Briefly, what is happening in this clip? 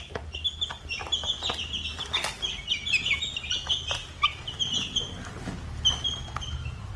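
A brood of chicks peeping continuously, many short high chirps overlapping one another, with a few sharp taps scattered through.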